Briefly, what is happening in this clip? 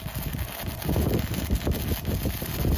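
Stick-welding arc from a small handheld stick welder set to about 100 amps.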